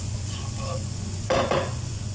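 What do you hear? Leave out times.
Broccoli frying in butter in a wok, sizzling, as a spatula stirs and clinks against the pan.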